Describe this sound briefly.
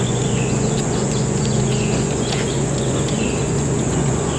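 Steady high trill of crickets.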